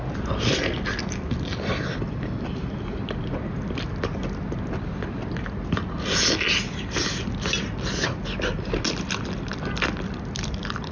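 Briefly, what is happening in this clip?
A person biting and chewing meat and skin off a braised crocodile leg held in the hands, close to the microphone. Scattered short mouth and bite noises.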